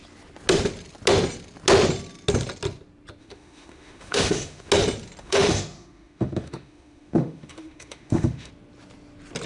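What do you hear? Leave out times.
Sledge hammer striking a five-prong rivet driver in a belt-fastener applicator tool, driving rivets through the hinged fastener plates and the conveyor belt.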